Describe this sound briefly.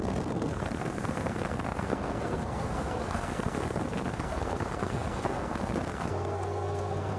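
Pickup truck running at road speed with steady wind and road noise.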